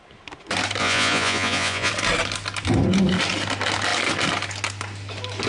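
Foil packet of cake mix crinkling and rustling as it is handled over a stainless steel mixing bowl, starting about half a second in, with a steady low hum underneath.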